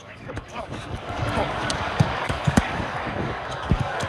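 Basketball bouncing on a hardwood arena court under arena crowd noise that builds over the first second, with scattered sharp knocks and a heavy thump near the end as a player dunks.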